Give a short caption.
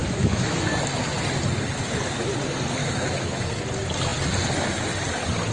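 Small sea waves lapping and washing on a pebbly beach, a steady wash.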